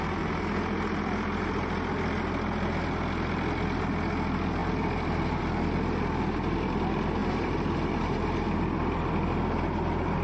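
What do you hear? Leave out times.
Eicher 551 Super Plus tractor's diesel engine running steadily at an even, unchanging speed.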